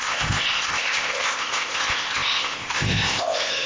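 Church congregation clapping their hands, a steady spatter of claps with a few voices calling out faintly, and a short louder voice sound about three seconds in.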